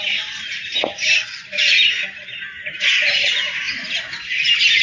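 Dense chorus of many birds chirping and squawking in trees, with a brief lull in the middle.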